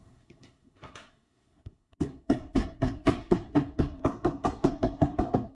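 A mallet beating a slab of Yixing purple clay flat on a wooden table: a fast, even run of slaps, about five a second, starting about one and a half seconds in and lasting some three and a half seconds, after a few softer knocks.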